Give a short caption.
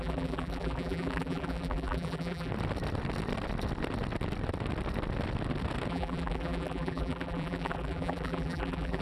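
350 Chevy small-block V8 running at a steady cruise, heard from the seat of the open trike with wind buffeting the microphone.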